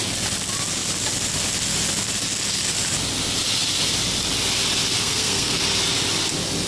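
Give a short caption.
Lobster and scallops sizzling on a hot steel teppanyaki griddle, with light clicks of a metal spatula and tongs turning them.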